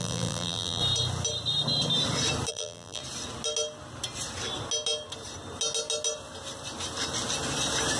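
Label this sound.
griddle cooking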